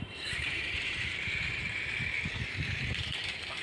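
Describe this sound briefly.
A small toy remote-control car's electric motor whirring as it drives over concrete, with its plastic wheels and body rattling.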